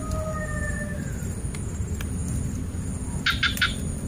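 Distant rooster crowing, its drawn-out call falling slightly and fading out about one and a half seconds in. A little after three seconds come three quick, short high chirps, over faint outdoor background.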